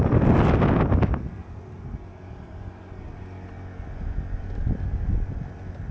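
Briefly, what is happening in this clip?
Wind buffeting the microphone in irregular gusts over a faint steady hum.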